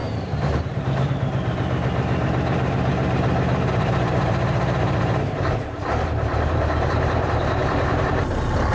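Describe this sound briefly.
Scania 143M's 450 hp V8 diesel engine being revved several times from idle, each rev falling back before the next.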